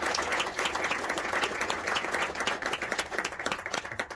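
A small group of people applauding with steady, dense clapping that stops near the end.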